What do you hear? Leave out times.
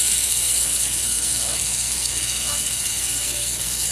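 Tiny motors and gearing of Tomytec Moving Bus System N-scale model buses running, a high-pitched whirring that swells and fades, dropping away for stretches as the buses move and pause at the stops.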